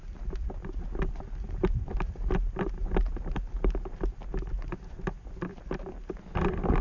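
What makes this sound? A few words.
footsteps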